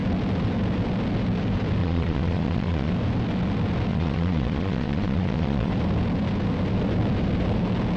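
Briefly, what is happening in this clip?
A large firework rocket burning with a loud, steady rushing hiss as sparks and flame spray from its base.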